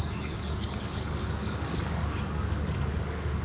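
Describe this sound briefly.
Outdoor ambience: birds chirping in runs of short repeated high notes over a steady low rumble.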